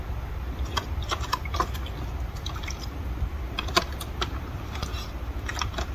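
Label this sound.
cat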